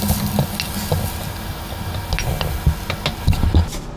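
Stir-fried potato, carrot and onion strips being tipped from a nonstick pan onto a ceramic plate: soft pattering of the food landing, with scattered light clicks of a utensil against pan and plate and a low knock about three and a half seconds in.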